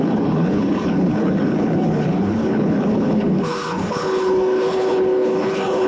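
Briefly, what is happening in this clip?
Semi-truck air horns honking as the trucks pass.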